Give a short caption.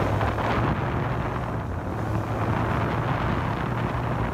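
Wind buffeting the microphone of a moving camera, over a steady low hum from the vehicle carrying it.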